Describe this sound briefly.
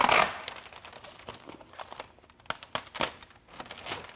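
Housewrap seam tape being unrolled and pressed onto a Tyvek DrainWrap seam by gloved hands: irregular rustling and crinkling of the tape and wrap.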